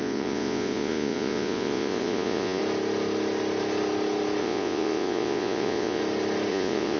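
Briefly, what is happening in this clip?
The Rite 750 Earthquake tractor's 18.1-litre Detroit Diesel 12V92 two-stroke V12 diesel, running loud and steady under plowing load and heard from inside the cab.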